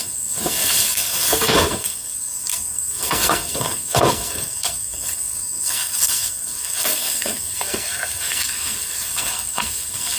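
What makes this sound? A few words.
machete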